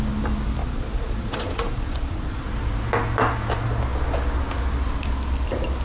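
Objects being handled on a workbench: a few light ticks and two sharp clicks about three seconds in, over a steady low hum.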